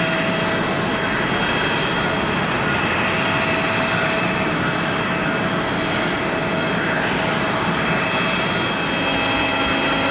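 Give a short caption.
Airliner jet turbines whining steadily, several held tones over a rushing hiss.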